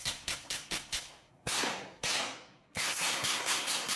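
Tokyo Marui Sentinel Nine gas blowback airsoft pistol (a custom SIG P226) fired in rapid strings, about fifteen sharp cracks, several a second, each shot cycling the slide.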